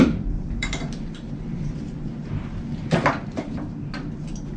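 Metal clinks and clicks from a dog's harness and leash buckles being undone and taken off, with a few separate sharp clinks and knocks.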